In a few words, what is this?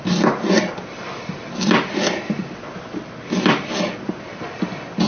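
knife chopping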